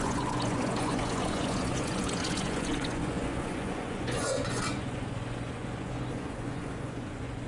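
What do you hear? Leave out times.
Milky tea poured from a metal pot into a small ceramic cup, a steady trickle of liquid, over a low steady hum.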